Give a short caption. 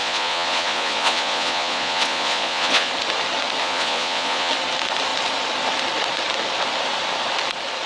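Old-record surface noise: a steady hiss with scattered random clicks and pops.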